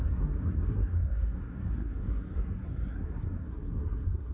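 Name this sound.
vehicle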